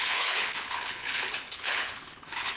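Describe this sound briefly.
Dry elbow macaroni rattling as it is poured out of a large container into a pot of boiling water, in about five separate pours.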